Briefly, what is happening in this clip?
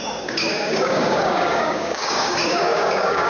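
Doubles badminton rally: sharp clicks of rackets striking the shuttlecock, with players' footwork, echoing in a large gym hall over a steady chatter of voices.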